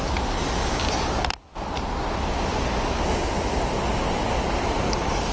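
Loud, steady rush of a waterfall's falling water and spray, cutting out for a moment a little over a second in.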